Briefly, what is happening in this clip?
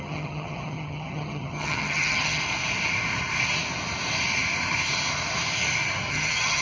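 Steam hissing and rushing out of the hood-mounted smokestack of a steam-powered 6x6 Jeep, over a steady low rumble.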